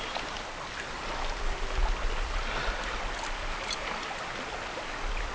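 River water running steadily: an even rushing hiss.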